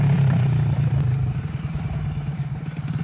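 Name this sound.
go-kart engine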